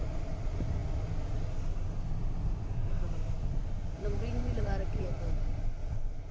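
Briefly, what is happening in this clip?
Vehicle running on the road, heard from inside the cabin: a steady engine and road rumble.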